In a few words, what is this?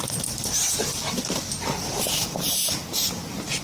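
dog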